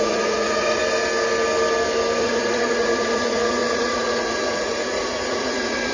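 LGB G-scale model electric locomotive running on garden-railway track: a steady motor-and-gear whine with a low hum underneath.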